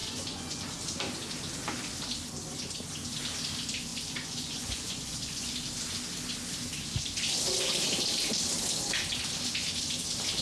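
Steady hiss of water, like rain or running water, becoming louder about seven and a half seconds in.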